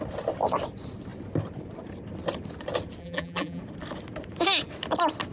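Light clicks and rattles of a plastic rod-buckle retaining piece being handled and fitted onto its nylon strap, with one sharp click about one and a half seconds in. Short, high-pitched, voice-like sounds come right at the start and again about four and a half seconds in, louder than the handling.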